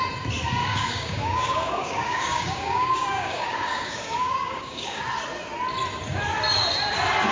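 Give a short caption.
A basketball being dribbled on a hardwood gym floor, echoing in the hall, over crowd voices.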